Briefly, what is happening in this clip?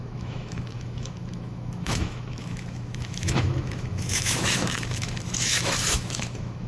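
Packing tape being peeled and ripped off a cardboard shipping box, with handling clicks and rustles.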